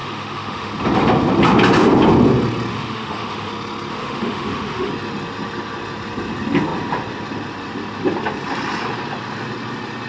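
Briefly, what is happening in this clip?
Diesel engine of a 1999 Crane Carrier garbage truck with an Impac CSL side-loading body, running steadily and revving up under the load of the hydraulics as the automated arm and packer work.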